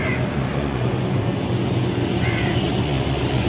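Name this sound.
bird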